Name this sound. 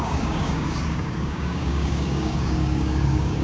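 vehicle engine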